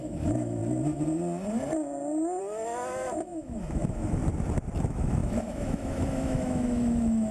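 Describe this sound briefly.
Porsche Carrera GT's V10 heard right at the tailpipe.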